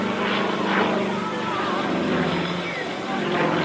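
A Yak-55's nine-cylinder Vedeneyev M-14P radial engine and propeller running at display power overhead, a steady drone whose pitch drops a little about two seconds in.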